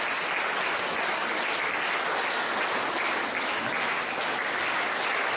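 Audience applauding: a steady, dense clapping that holds at an even level throughout.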